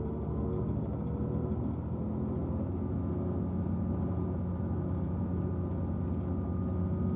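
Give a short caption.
Class 180 diesel multiple unit's underfloor Cummins QSK19 diesel engine working under power as the train accelerates away from a station, heard inside the coach.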